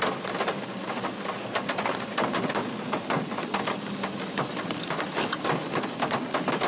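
Close-up chewing of a chewy bagel with cream cheese: soft, irregular wet mouth clicks, over a faint steady low hum.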